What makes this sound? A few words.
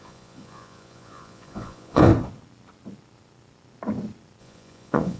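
car door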